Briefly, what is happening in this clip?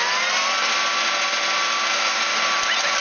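Truck-mounted concrete boom pump running. First comes a steady, even whine while its boom unfolds.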